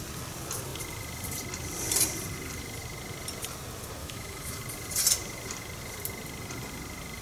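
Small hand tools and metal parts being handled on a workbench: faint clinks and light knocks, the two clearest about one and a half and four and a half seconds in, over a thin steady high tone.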